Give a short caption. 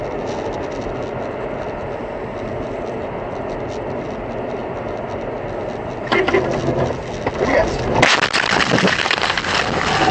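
Car on the road with steady, muffled road noise.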